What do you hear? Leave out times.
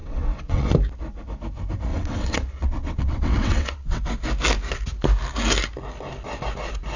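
Chef's knife slicing raw sweet potato on a wooden cutting board: repeated cuts through the flesh, each ending in a knock and scrape of the blade on the board.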